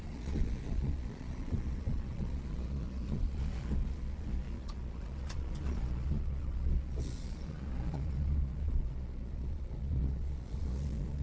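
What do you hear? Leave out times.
Tow truck driving along the road: a steady engine rumble with road noise, the pitch rising and falling a little as it drives.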